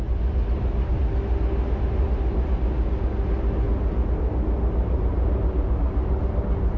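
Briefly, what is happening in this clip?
Loud, steady low rumble at the top of a ship's funnel while the ship is underway.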